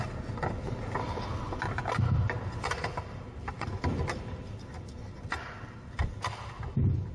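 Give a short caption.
Handling noise from a shower-cabin roof panel being turned and worked on by hand: scattered clicks, taps and rattles, with about three heavier thumps.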